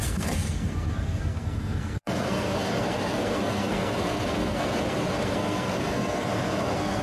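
Cardboard box handled, with rustles and a few clicks. After an abrupt break, the steady whooshing hum of a SMARTHOME air purifier's fan running, which cuts off sharply after about five seconds.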